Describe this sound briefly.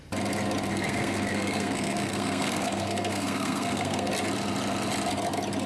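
Hand-finishing sounds on a small brass spoon: rubbing and brush scrubbing, alternating with a bench drill press motor running steadily for long stretches.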